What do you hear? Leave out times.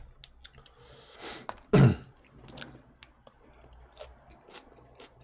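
A person chewing food close to the microphone.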